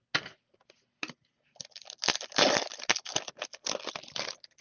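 Hands handling trading cards and their packaging: a few light clicks, then a dense run of crackling and clicking from about one and a half seconds in that lasts about three seconds.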